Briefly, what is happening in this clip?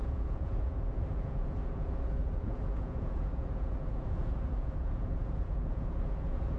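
Ferrari California's 4.3-litre V8 running at steady highway speed, a constant engine hum over low road rumble.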